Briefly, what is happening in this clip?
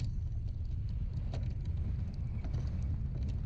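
DN iceboat at speed: a loud, steady low rumble of wind and steel runners on lake ice.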